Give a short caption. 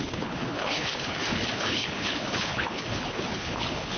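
Steady rustling, scraping and crackling of a casualty drag litter being pulled through tall grass and brush by several people on foot, with their gear jostling.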